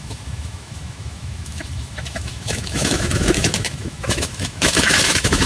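Junglefowl roosters clucking, with a run of rustling, scratchy noise through the second half that is loudest about four and a half seconds in.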